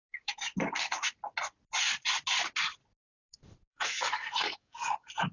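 Fine 220-grit sandpaper rubbed by hand over a bare wooden tray in a quick series of short strokes, in two runs with a pause a little before halfway.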